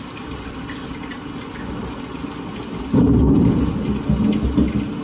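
Thunderstorm: steady rain, then a sudden loud crack of thunder a little over two and a half seconds in that rolls on in lower, uneven rumbles.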